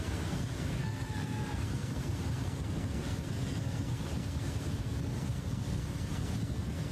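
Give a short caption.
Polaris snowmobile's two-stroke engine running as the sled skims across open water.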